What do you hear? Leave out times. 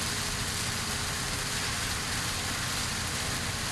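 Cummins ISC six-cylinder diesel of a Kenworth T350 truck droning under way, heard inside the cab, over a steady noise of heavy rain and spray on the cab and windscreen.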